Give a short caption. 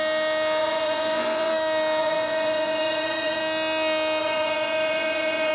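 Router mounted upside down in a router table, running with a steady whine while a board is fed slowly past the bit. The pitch holds level throughout: the bit is pretty much freewheeling, the sign of a feed that is too slow.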